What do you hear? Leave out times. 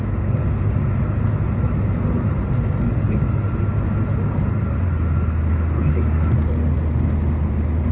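Steady road noise of a car cruising at freeway speed, heard inside the cabin.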